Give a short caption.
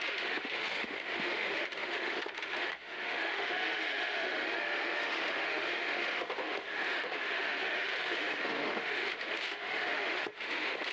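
Inside a Volvo rally car on a gravel stage: the engine running hard, its pitch rising and falling, with brief dips for lifts and gear changes, over a steady din of gravel and road noise through the shell.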